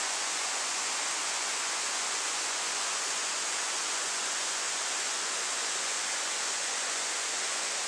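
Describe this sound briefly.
A shallow stream rippling over rocks.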